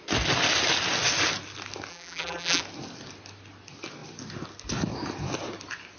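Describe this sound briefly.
Close-up eating sounds of a flaky pastry: bites and chewing heard as several short noisy crunches.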